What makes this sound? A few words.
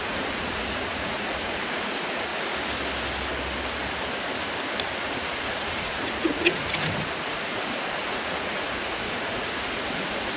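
background hiss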